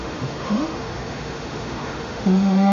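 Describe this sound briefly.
A pencil being sharpened in a small tabletop sharpener.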